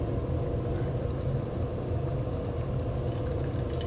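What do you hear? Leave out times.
Steel ladle stirring a steaming pot of chickpea curry over a steady low kitchen rumble, gravy pouring back off the ladle.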